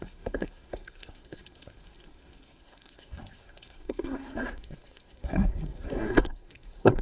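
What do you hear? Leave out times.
Underwater sound picked up by a diving camera: a low steady hum with faint crackling and a few sharp knocks.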